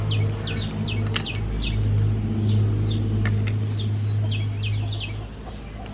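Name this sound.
bird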